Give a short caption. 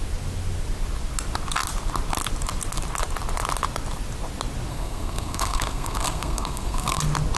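Close-microphone ASMR 'invisible trigger' sounds: soft, crackly, crinkling noises made to imitate a sound, coming in short bursts with pauses between them.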